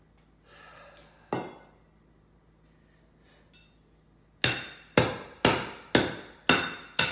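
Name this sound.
pry bar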